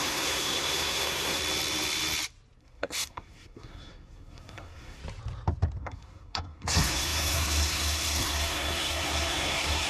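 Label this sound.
cordless drill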